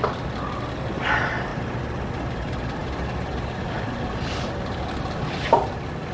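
A woman's breaths, a few short audible exhales, over a low steady hum, with one brief sharp sound near the end.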